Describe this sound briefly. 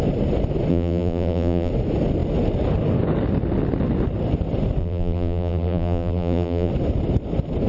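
Steady, loud wind rushing over the microphone of a paraglider pilot's camera in flight.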